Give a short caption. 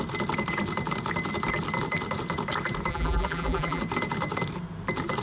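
Purple silicone whisk beating an olive-oil and lime-juice vinaigrette in a small glass bowl: a fast, steady ticking of the wires against the glass.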